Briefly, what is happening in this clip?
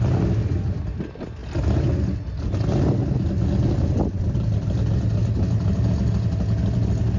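Classic C3 Corvette's V8 engine rumbling at low speed, loud and steady with small swells of throttle.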